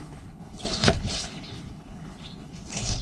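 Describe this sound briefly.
Kitchen knife slicing down through an onion half and tapping the plastic cutting board.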